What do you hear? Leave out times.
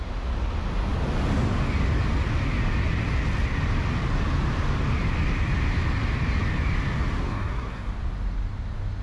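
An N700-series Shinkansen bullet train passing through the station at speed.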